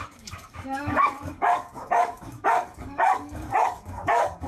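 A dog barking repeatedly in a steady rhythm, about two barks a second, starting about a second in.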